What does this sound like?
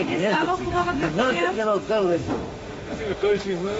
Soundscapes > Urban
bells's seller sohia market
A man is selling bells at Sophia open air market. Voices, men and women voices, different little bells.